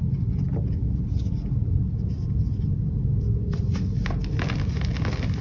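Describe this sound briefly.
Pressed Comet cleanser powder crumbling and crunching in a gloved hand.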